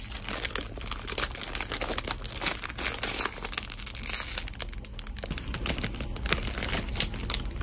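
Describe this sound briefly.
Plastic snack bag crinkling and crackling as it is torn open and handled.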